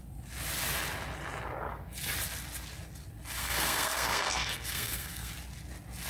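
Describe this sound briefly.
A soap-soaked sponge squeezed and worked in a sink of thick dish-soap foam.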